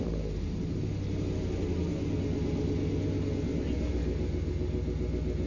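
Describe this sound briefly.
Dodge Ram's swapped 5.7 L HEMI V8 idling steadily.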